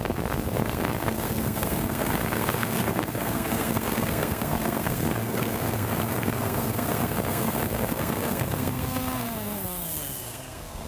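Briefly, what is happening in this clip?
Quadcopter drone's propellers and motors running with a steady hum and rushing air.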